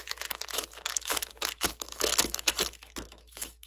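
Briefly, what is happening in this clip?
Soft green clay being squeezed, stretched and pulled apart by hand.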